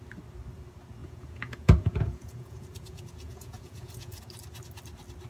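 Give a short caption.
Wet makeup brush scrubbed back and forth over the ridges of a silicone brush egg: soft, rapid scratching and ticking.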